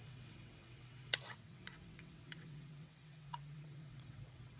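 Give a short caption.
A metal spoon clinking against a cooking pot while stirring, about six sharp clinks spread over the stretch, over a steady low hum.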